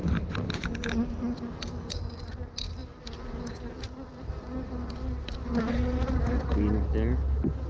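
Honeybees buzzing around an open hive, with single bees flying close past the microphone in the second half, their buzz rising and falling in pitch. Scattered clicks and knocks from the wooden hive boxes and hive tool being handled, mostly early on.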